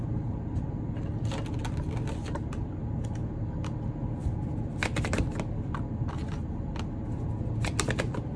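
Tarot cards being handled and laid out: scattered light clicks and taps, bunched into quick clusters about five seconds in and near the end, over a faint steady hum.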